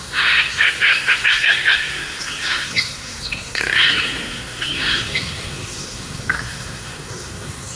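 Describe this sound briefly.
Forest birdsong.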